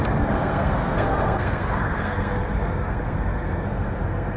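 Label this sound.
siren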